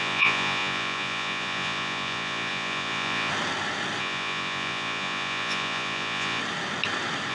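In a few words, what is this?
humming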